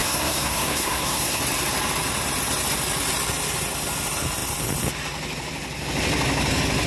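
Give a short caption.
Homemade bandsaw mill running steadily, its band blade ripping lengthwise through hard jowar timber as the plank is fed through.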